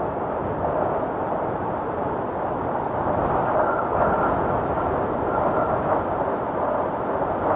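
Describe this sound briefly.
Blizzard wind blowing hard and steadily, a dense rushing noise.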